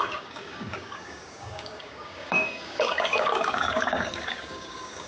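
Fizzy orange soda (Fanta) poured from a plastic bottle into glass tumblers, glugging and fizzing as the glasses fill. There is a single sharp clink about halfway through, and the pouring grows louder a moment later.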